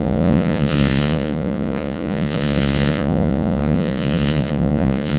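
Sewing machine top-stitching a pocket on cotton twill, running in four short spurts of rapid needle strokes with pauses between, over a steady motor hum.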